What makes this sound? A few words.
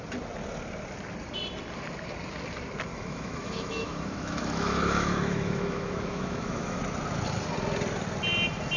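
traffic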